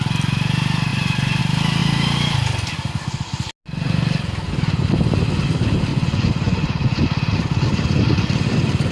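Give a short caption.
Motorbike engine running steadily while riding, with a low hum.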